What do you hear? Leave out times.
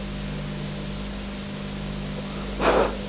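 Small handling sounds of fingers working rubber pieces on a wooden board.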